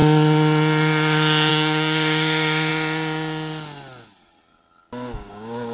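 A two-stroke chainsaw engine powering a bicycle, running at high revs with a steady whine, then dropping in pitch and fading out about three and a half seconds in. After a short break it is heard again, quieter and at lower revs, its pitch wavering up and down.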